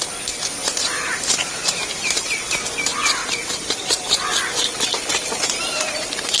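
Scales being scraped off a karimeen (pearl spot fish) with a scissors blade: many light, irregular scratchy clicks. A bird gives a quick string of short chirps about two to three seconds in.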